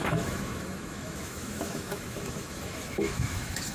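Metal lid of a dough-sealed biryani pot being pried open with a metal spatula: two sharp metal knocks just after the start, then another knock about three seconds in and a light click near the end.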